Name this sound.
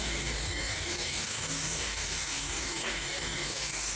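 hair dryer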